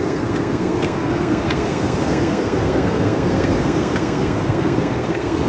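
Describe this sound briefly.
Steady roar of surf breaking on a rocky shore, with wind on the microphone.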